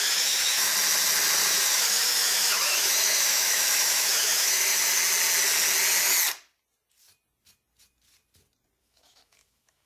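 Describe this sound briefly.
Cordless drill with a step bit boring out the centre hole of an aluminium plate held in a vise: a few short trigger blips.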